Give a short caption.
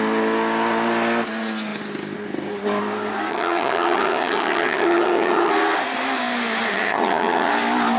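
Hillclimb race cars, among them a Renault Mégane and a Ford Escort Mk2, accelerating hard up the course one after another. The engines rev high, and the pitch climbs and falls back over and over as the drivers shift gears and lift briefly for the bends.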